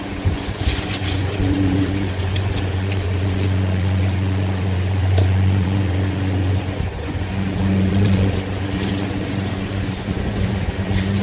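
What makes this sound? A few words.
motor hum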